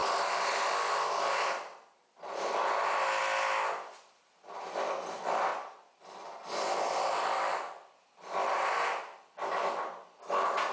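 Power tool grinding metal on the other side of a bathroom wall, in about seven bursts of one to two seconds each with short pauses between them.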